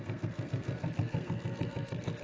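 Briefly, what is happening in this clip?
New Tech LU1508 compound walking-foot industrial sewing machine stitching fast through layered nylon webbing.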